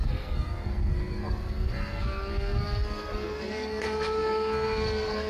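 A radio-controlled model aircraft's motor running at the flying field, its pitch slowly rising and then levelling off, with one sharp click about four seconds in.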